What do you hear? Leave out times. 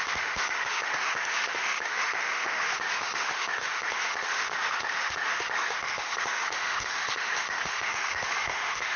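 Audience applauding steadily, a dense, even clapping that holds through the whole stretch.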